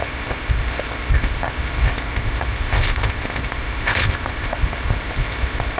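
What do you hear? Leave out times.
Scattered computer mouse clicks at an irregular pace, with a few louder ones, over a steady low electrical hum.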